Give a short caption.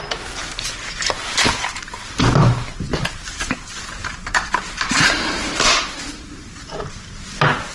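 Irregular knocks and clunks of a wooden cabinet door, a hinge-drilling jig and hand tools being handled and set down on a workbench.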